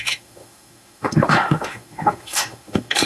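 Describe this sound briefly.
Ignition coils being pushed down by hand into the spark plug wells of a VW 2.0T TSI engine: a series of short, irregular rubbery squeaks, scuffs and plastic clicks as the coil boots seat over the plugs.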